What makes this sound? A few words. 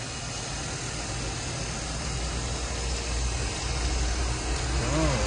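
engine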